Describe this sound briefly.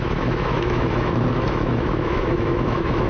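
Wind rushing over a bicycle-mounted GoPro at racing speed, mixed with tyre and drivetrain noise: a steady rush with a constant hum underneath.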